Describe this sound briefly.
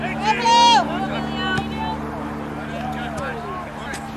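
Outdoor shouting and calling from players and spectators at a youth soccer game.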